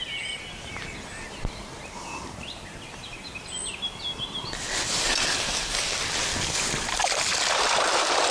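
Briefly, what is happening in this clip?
A fishing keep net being drawn out of a river, with water pouring and sloshing out of the mesh.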